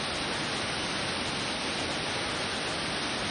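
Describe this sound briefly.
Water of Brooks Falls pouring over the falls: a steady, unbroken rushing.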